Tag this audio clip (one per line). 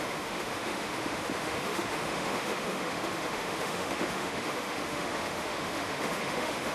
1979
trailer
airstream
ambient
aluminum
nature
thunder
thunder-storm
lightning
thunderstorm
storm
rain
spring
vintage
field-recording
weather
rainstorm